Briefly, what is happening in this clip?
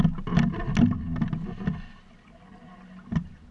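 Buccaneer 18 sailing dinghy moving under sail: a gusting, uneven low rumble of wind and water around the boat, with frequent knocks and clicks from the boat and its fittings.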